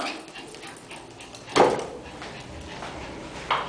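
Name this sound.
dog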